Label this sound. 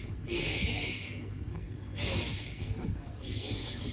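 breathing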